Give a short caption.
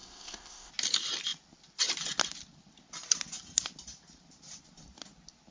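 Packaging being handled: crinkling and tearing in short bursts.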